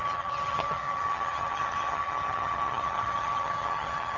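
A home-built water-cooled electrode rig running: a steady high-pitched whine over an even hiss, with a couple of sharp clicks in the first second.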